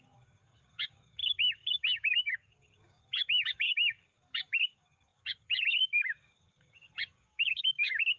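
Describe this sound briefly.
Sooty-headed bulbul calling noisily.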